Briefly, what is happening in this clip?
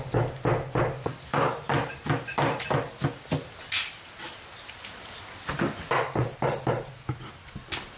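Knife chopping on a wooden cutting board.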